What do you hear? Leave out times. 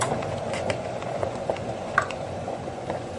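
Small metallic clicks as a folding multi-tool's pliers are opened and handled, over a steady low hiss of water boiling in a pot.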